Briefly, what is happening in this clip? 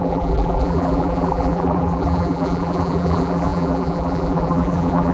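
Steady rumble of road traffic on the bridge deck overhead.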